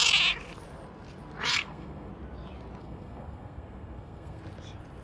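Domestic cat meowing twice: a half-second meow right at the start and a shorter one just under one and a half seconds in.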